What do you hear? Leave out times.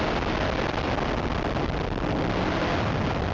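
IMCA dirt modified's V8 race engine, heard from inside the car, running hard and very loud without a break. Its pitch rises and falls as the throttle comes on and off through the turns.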